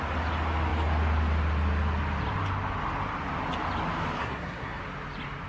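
Road traffic noise from a nearby street: a vehicle engine drones low while tyre and engine noise swell to their loudest about a second in, then slowly fade.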